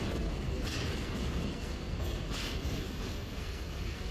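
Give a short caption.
An R68A New York City subway train running into an elevated station.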